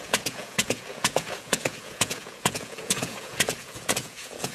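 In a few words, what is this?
digging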